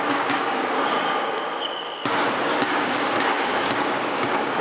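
Handball being played on a wooden sports-hall floor: irregular thuds of the ball bouncing and players' feet, with a few short high shoe squeaks about one to two seconds in, over a steady echoing hall noise.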